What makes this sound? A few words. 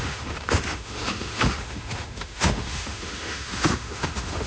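zipper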